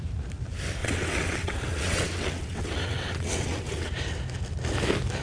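Gloved hands scraping and pushing loose, dry soil into a planting hole around a young shrub's roots, an irregular gritty scratching and rustling, over a steady low rumble.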